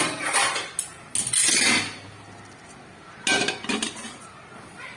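Large metal bowl clanking and scraping against the metal gas-stove top and pan support as it is set down and shifted into place, in several bursts over the first four seconds.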